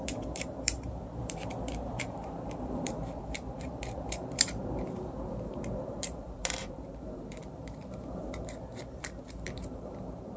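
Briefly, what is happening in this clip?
Small screwdriver backing out small screws from a loudspeaker tweeter housing: irregular faint clicks and scratches of the tip working in the screw heads.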